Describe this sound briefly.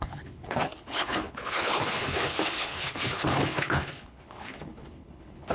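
Unboxing handling of a cardboard track-set box and its plastic Unitrack sections.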